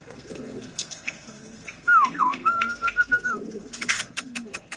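Domestic pigeons cooing, low bubbling coos throughout. A clear high whistled note comes in about two seconds in, dips and is held briefly, and is the loudest sound. A quick run of sharp claps follows near the end.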